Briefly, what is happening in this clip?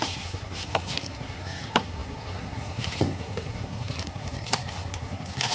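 A kitchen knife slicing wild betel leaves on a plastic cutting board: irregular sharp taps and scrapes of the blade on the board, over a steady low hum.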